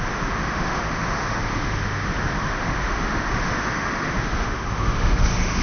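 Steady road and engine noise inside a car's cabin as it drives, an even rushing with a low rumble, growing a little louder about four and a half seconds in.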